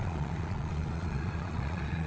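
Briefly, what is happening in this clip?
Steady low rumble of outdoor background noise with a faint hiss above it, with no distinct event.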